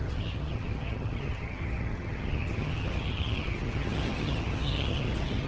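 Howling wind: a whistling tone that wavers up and down over a low rumble of gusts.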